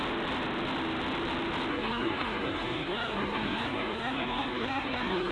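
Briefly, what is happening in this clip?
An antique 1920s–early 1930s Jacobsen two-stroke engine running steadily at an even speed.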